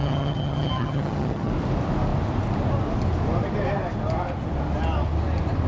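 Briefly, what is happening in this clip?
Street traffic noise, with vehicles running close by and indistinct voices.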